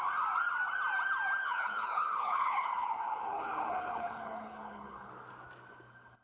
Sound effects > Vehicles
A group of sheriff department vehicles en route to a call, the valley allows for a nice reverb effect. Field recording performed on Android 16 with the application KOALA SAMPLER november 2025 in southern california united states